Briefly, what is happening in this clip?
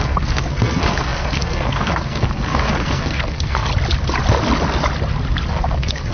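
Double-bladed kayak paddle dipping into the sea stroke after stroke, water splashing and dripping off the blades, over a steady low rumble of wind on the microphone. A few sharper splashes or knocks stand out along the way.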